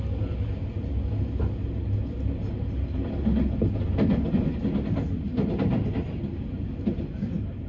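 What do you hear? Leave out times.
Commuter train on the Tobu Skytree Line running along the track, heard from inside the car.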